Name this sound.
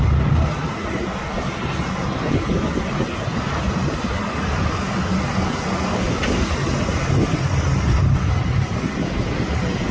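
motorcycle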